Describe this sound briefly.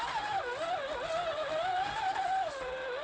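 Motor of a small radio-controlled model vehicle running.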